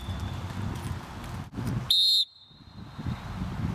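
Lifeguard's whistle: one short, loud, high-pitched blast about two seconds in, leaving a faint ringing tone, over a low background rumble.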